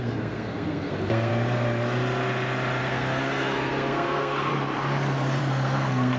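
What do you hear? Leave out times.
Off-road 4x4 engine running under load, its revs rising and falling slowly.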